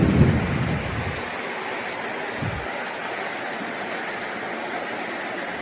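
A steady rushing hiss of room noise, with a low rumble fading out over the first second and a half.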